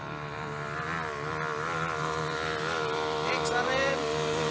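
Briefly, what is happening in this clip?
Trail motorcycle engines revving, their pitch climbing and falling again and again as the throttle is worked, with more than one bike running at once in places.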